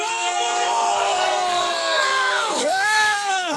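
Loud battle cry: long, held shouting that dips and breaks briefly about two and a half seconds in, then rises again.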